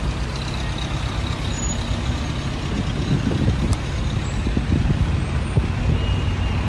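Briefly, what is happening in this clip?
Wind buffeting a phone microphone held out of a car's open sunroof, with vehicle and road noise underneath.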